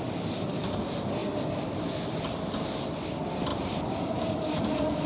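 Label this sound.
whiteboard eraser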